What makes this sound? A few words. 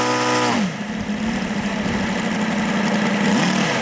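model aircraft engine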